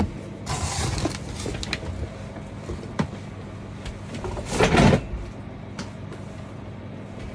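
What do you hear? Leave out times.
Hard plastic Xhorse adapter storage cases knocking and clattering against each other as they are handled and shifted in a cardboard box, in a few short bouts.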